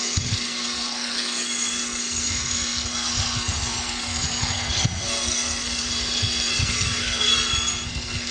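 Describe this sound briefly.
Restored Crescent Machine Company angle band saw, built around 1915–1920 and fitted with a new blade, running with a steady hum while ripping a thin strip of wood.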